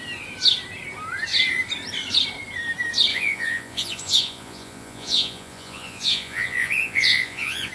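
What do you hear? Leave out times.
Small garden birds chirping and twittering around the seed feeders: many short, high chirps in quick succession.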